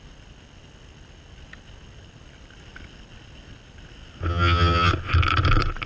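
Whitetail buck nosing right up against the GoPro. After about four seconds of quiet, its muzzle rubs and bumps the camera in a series of loud, irregular scrapes and thumps.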